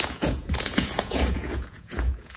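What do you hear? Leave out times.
Hands squishing, poking and stretching a thick white slime mixed with coloured foam beads, giving dense runs of small crackles and pops.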